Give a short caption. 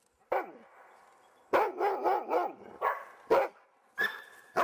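Weimaraner barking at a wild boar in the thicket: repeated sharp barks in quick runs, the baying of a hunting dog holding game at bay.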